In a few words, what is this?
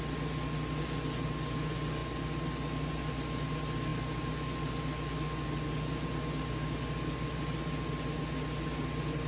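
motor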